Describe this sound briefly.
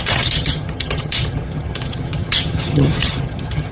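Wood fire crackling behind the closed glass door of a fireplace insert: irregular sharp pops and snaps.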